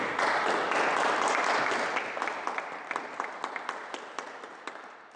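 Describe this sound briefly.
Audience applauding, loudest just after it begins.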